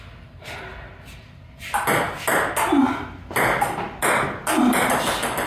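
Table tennis rally: a celluloid-type ball clicking off paddles and the table, about two hits a second, starting about two seconds in.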